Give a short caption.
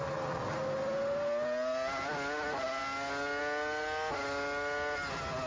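Toyota 3.0-litre V10 Formula 1 engine heard onboard at full race pace. Its pitch climbs in quick steps through several upshifts, holds high down the straight.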